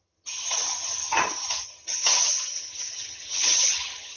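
Sliced raw onions hitting hot mustard oil in a frying pan: a sudden loud sizzle starts about half a second in, surges twice more as more onion slides in, then settles to a steadier, quieter sizzle near the end.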